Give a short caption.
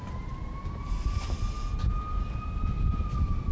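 An emergency-vehicle siren wailing.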